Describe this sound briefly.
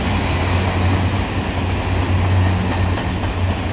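Double-stack intermodal well cars of a freight train rolling past, a steady rumble of steel wheels on rail.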